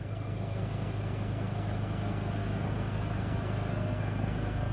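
Golf cart driving along a paved road, its motor giving a steady low drone under a haze of wind and tyre noise.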